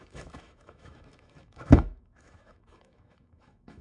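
Packaging being handled: the plastic wrapping around a bundle of paperwork crinkles and rustles against a moulded pulp packing insert, with one sharp thump about two seconds in.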